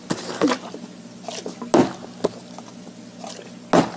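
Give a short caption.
Partly filled plastic water bottle being flipped and landing upside down on its cap with sharp knocks.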